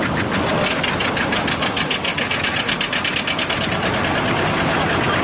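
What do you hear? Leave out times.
Small narrow-gauge internal-combustion locomotive engine running steadily as the locomotive moves along the track, with a rapid, even beat of firing strokes.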